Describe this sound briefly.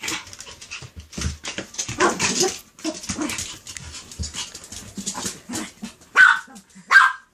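A puppy barking in short, sharp yips, often two in quick succession, with scuffling and tapping noises between the barks.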